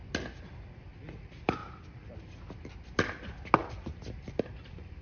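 Pickleball rally: paddles striking the hard plastic ball in sharp pops, five loud hits roughly a second or so apart, with fainter taps between them.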